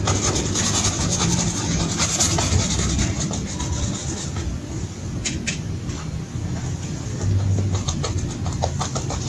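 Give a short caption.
A paintbrush scrubbing acrylic paint onto paper in many short, irregular back-and-forth strokes.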